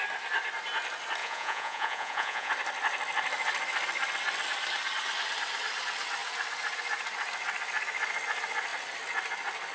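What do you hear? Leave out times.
Proto-Sound 2.0 sound system of an MTH Rail King Pennsylvania Railroad B-6 0-6-0 switcher model steam locomotive, playing a quick, even steam chuff with hiss as the engine runs around the track.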